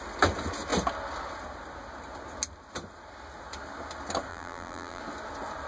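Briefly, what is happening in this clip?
Screwdriver and parts of a Rochester Quadrajet carburetor being worked by hand during teardown.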